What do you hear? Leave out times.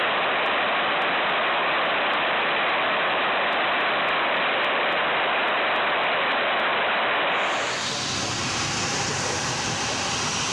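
RAAF F-111's Pratt & Whitney TF30 turbofan running at high power on a ground engine test, with the afterburner lit: a loud, steady, unbroken jet noise.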